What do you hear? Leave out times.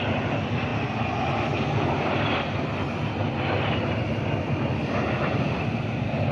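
Airplane engine noise: a steady, loud drone with a rushing noise over it.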